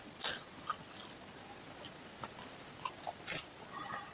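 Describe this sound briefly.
Eating rice and curry by hand: fingers mixing food on a plate and chewing, heard as scattered short clicks and smacks over a steady high-pitched trill.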